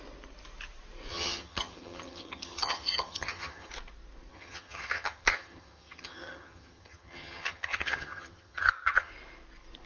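Cooked crab being broken apart by hand: irregular crunches and snaps of shell as legs and pieces are pulled from the carapace, with soft wet squishing of the meat.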